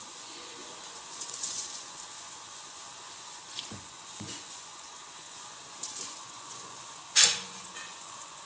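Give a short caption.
Spiced water boiling hard in a large hard-anodised cooking pot as rice is added for biryani, a steady bubbling hiss. Scattered sharp clicks and knocks over it.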